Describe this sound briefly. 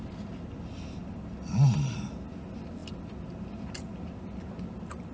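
A man's closed-mouth "mmm" hums of enjoyment while chewing a mouthful of spicy fried chicken sandwich. There are two.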